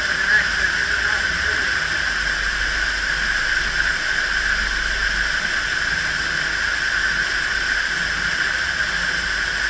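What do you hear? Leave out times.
Water rushing steadily through the open sluices of the upper lock gates into the lock chamber as the lock fills.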